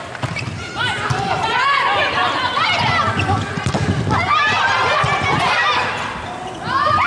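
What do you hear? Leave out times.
Indoor volleyball rally: the ball is struck several times in sharp hits, shoes squeak on the court, and players call out over arena crowd noise.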